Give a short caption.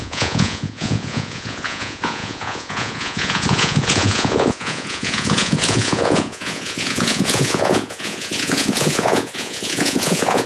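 Dog's claws and paws clattering rapidly on hardwood stairs and floor as it runs.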